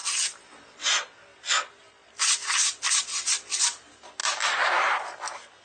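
Paintbrush bristles scrubbing dust out of a laptop's heatsink fins and fan-vent grill in quick strokes: a few single strokes, then a fast run of about six, then a longer scraping rustle. This is the dust blockage that made the laptop overheat being cleared.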